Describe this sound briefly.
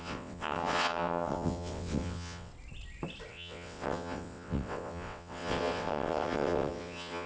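Ribbed metal roofing panel being handled: the sheet flexes, wobbles and knocks irregularly as it is carried and set down onto the roof battens.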